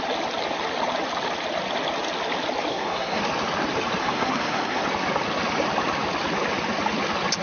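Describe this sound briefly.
Running water from a stream, steady.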